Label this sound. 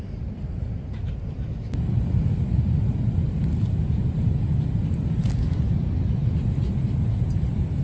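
wind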